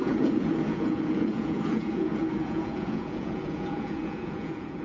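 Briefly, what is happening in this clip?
Test train hauled by a Class 37 diesel locomotive passing and pulling away.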